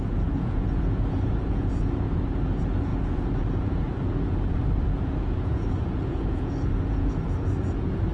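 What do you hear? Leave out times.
Car interior noise while driving at steady speed: a low, even rumble of engine and tyres on the road, heard from inside the cabin.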